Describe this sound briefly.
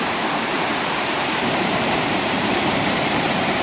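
Aubrey Falls, a waterfall on the Mississagi River, rushing steadily as water pours over the rock ledges.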